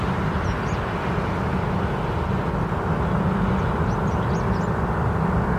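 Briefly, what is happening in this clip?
Boeing 747-400's four jet engines on final approach, a steady jet noise that grows slowly louder as the aircraft nears.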